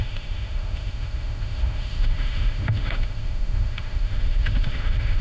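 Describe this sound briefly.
Water sloshing and splashing around a paddled kayak, over a steady low wind rumble on the microphone.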